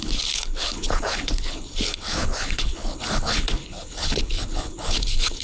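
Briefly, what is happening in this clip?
Irregular scraping, snapping and crackling of dry bamboo leaves and stems being handled and trodden through, with many sharp clicks scattered unevenly.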